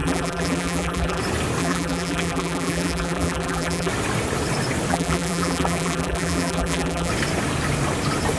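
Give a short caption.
Steady trickling of water running into a shallow pond.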